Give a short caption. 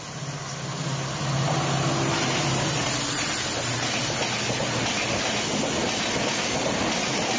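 Express passenger train led by a WDP-4D diesel locomotive passing at speed.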